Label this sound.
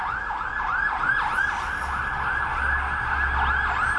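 siren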